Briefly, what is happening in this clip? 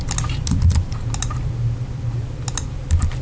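Typing on a Mac computer keyboard, with mouse clicks: scattered single keystrokes.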